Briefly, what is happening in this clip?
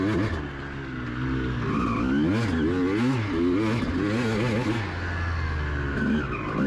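Honda CR250R 250cc two-stroke single-cylinder dirt bike engine being ridden hard. Its pitch climbs and drops over and over as the rider accelerates, shifts and backs off the throttle.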